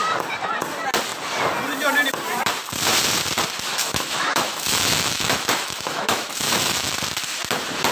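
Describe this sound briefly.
Fireworks going off in quick succession: aerial shells bursting overhead in golden sprays, with dense crackling and many sharp bangs throughout.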